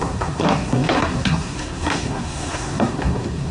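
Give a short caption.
Small wooden building blocks clicking and knocking against each other and the tabletop as they are picked up and set down, in short, irregular clicks.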